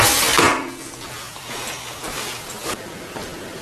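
A window being pushed shut, with a sharp knock about half a second in, followed by a few faint thuds.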